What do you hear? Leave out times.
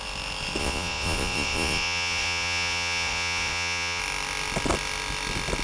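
Mitsubishi 6.1 kW R22 split-system condensing unit running, its compressor and condenser fan giving a steady hum with several steady tones over a hiss of air.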